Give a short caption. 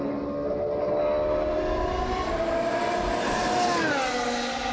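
Mercedes-AMG F1 W11's 1.6-litre turbocharged V6 hybrid engine running on track.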